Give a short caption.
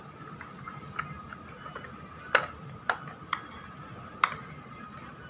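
Light, sharp clicks and taps of hard PVC parts as fingers handle the pieces inside a handmade miniature Mitsubishi Canter truck cab. There are about eight separate clicks.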